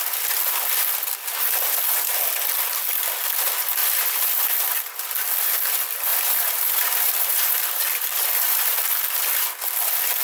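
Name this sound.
ice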